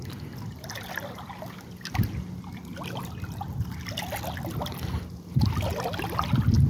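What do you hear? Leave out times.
A hand-held dip net swished back and forth through pond water.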